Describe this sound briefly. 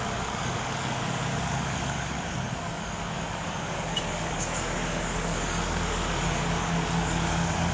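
Diesel engine of a tandem asphalt roller running steadily as the roller drives over fresh asphalt, mixed with passing road traffic.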